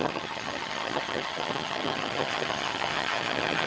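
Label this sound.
truck engine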